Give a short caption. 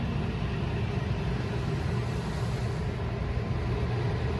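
N700-series Shinkansen train pulling slowly out of the station: a steady low motor hum and rolling noise that grows gradually louder as it gathers speed.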